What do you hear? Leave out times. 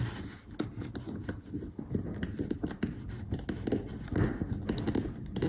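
Fingers handling the small plastic and wire parts of a model railroad switch-machine linkage close to the microphone: scratchy rustling and scraping with many small clicks.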